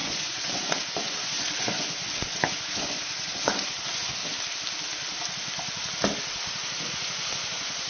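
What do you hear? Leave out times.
Chopped onion, carrots and green beans sizzling steadily in hot oil in a non-stick pan, stirred with a wooden spatula that clicks and scrapes against the pan a few times. The vegetables are being lightly stir-fried, not cooked down.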